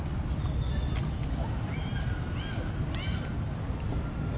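Bird calls: a run of short, arched, high chirps repeating about twice a second, starting about one and a half seconds in, over a steady low rumble.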